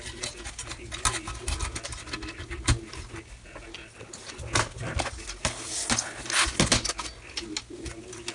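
Hands reassembling a Dell LED monitor, pressing its metal chassis and board shield into the plastic bezel: scattered clicks and knocks of sheet metal and plastic, the loudest a quick cluster about six and a half seconds in.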